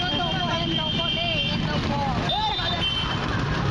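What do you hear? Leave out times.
Motor vehicle engine running steadily while driving along a road, with people's voices talking over it.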